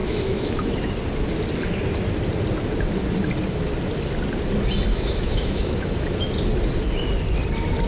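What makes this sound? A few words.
bird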